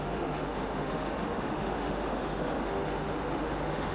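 Steady hiss and rumble of background noise with a low hum running under it, no change through the pause.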